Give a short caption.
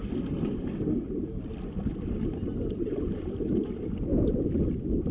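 Wind rumbling on the microphone over water sloshing against a boat hull: a loud, even low rumble with no regular beat.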